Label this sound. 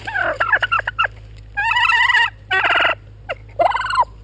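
turkey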